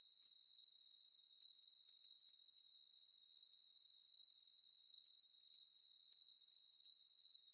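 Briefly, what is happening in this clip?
Chorus of insects.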